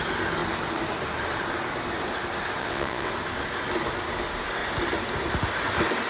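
HO scale model passenger train running along the track: a steady rolling whir of wheels on rails as the cars pass.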